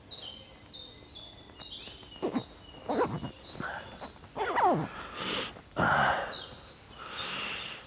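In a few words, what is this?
clothing rustle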